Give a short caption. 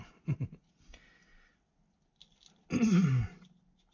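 A man's short, breathy vocal sounds.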